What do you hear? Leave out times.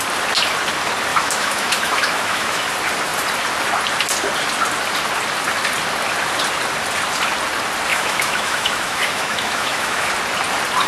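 Steady rain falling, an even hiss with individual drops ticking sharply here and there.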